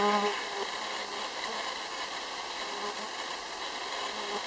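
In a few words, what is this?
insect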